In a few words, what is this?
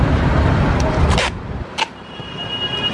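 sealant gun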